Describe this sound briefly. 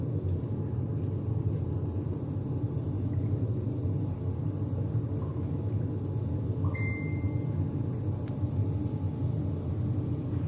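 Doughnuts deep-frying in a stainless steel pot of oil on a gas stove: a steady low rumble with little high sizzle.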